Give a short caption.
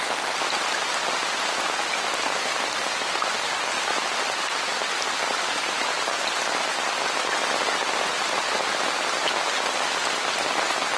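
Steady rain falling, an even patter with scattered sharper single drop hits.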